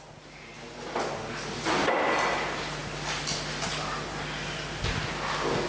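Room noise of people settling in a hall: scattered knocks and bumps, with a louder rustling scrape about one and a half seconds in, over a steady low hum.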